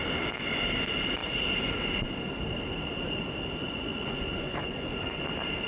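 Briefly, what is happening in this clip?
NS Sprinter Nieuwe Generatie (SNG) electric train arriving.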